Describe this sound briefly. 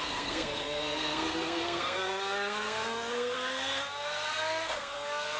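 Lamborghini Murcielago R-SV GT1's 6.5-litre V12 heard from inside the cockpit, revving up hard through the gears with quick upshifts.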